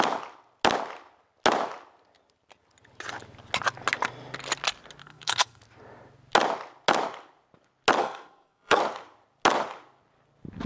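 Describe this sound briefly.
Pistol shots fired in quick pairs and singles, about a dozen sharp reports in uneven groups, with rustling noise of movement between some of them.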